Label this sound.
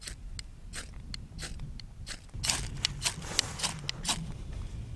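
ferro rod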